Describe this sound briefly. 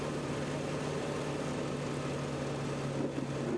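Jabiru LSA 55 light aircraft's engine and propeller running, heard from inside the cockpit with air noise, during approach and landing.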